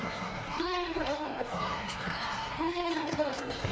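Basketball game sound in an arena: a ball being dribbled on the hardwood court over crowd noise, with long voice-like calls rising and falling twice.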